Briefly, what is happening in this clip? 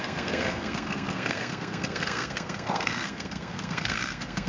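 Two-stroke moped engine running steadily.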